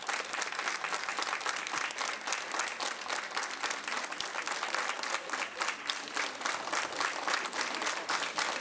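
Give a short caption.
Large audience applauding steadily in a theatre hall.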